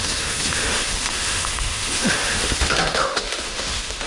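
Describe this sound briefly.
Mountain bike being ridden along a rough forest trail: a steady rushing noise of tyres on dirt with frequent knocks, clicks and rattles from the bike over the ground.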